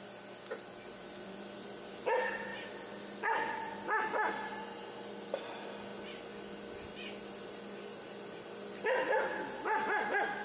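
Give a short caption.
Great Pyrenees–Siberian Husky mix puppy barking at a deer.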